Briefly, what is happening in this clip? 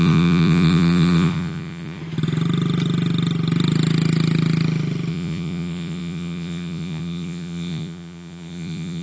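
Small dirt bike's engine: a few clicks and knocks.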